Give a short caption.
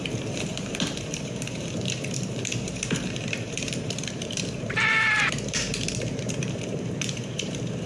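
Wood fire crackling, irregular sharp pops over a steady hiss.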